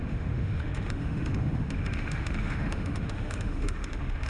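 Mountain bike being ridden over a rocky dirt trail: a steady low rumble of wind on the microphone and tyres on the ground, with frequent sharp clicks and rattles from the bike over rocks and gravel.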